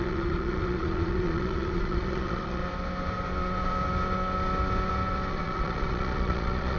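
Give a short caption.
Motorcycle engine running at a steady cruising speed, its pitch drifting slightly up and down, over a low rumble of wind on the microphone.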